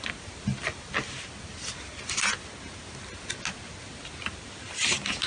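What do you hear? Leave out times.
A square sheet of origami paper being folded and creased by hand: faint, scattered crinkles and light taps.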